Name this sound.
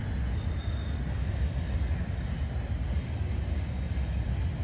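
freight train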